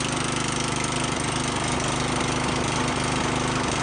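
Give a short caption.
Briggs & Stratton riding mower engine running steadily at full throttle.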